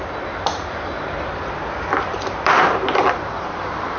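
Small metal motorcycle parts, a rearset footpeg with its bolt and washer, clinking as they are handled. There are a few sharp clicks with a high ring, then a short, louder rustling handling noise about two and a half seconds in.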